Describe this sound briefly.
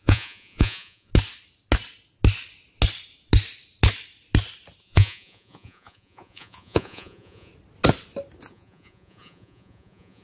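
Wood being chopped with a blade, roughing out a wooden spoon.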